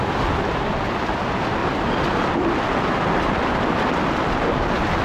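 Steady heavy rain falling, drumming on an umbrella overhead and splashing on the wet street. A brief louder knock comes near the end.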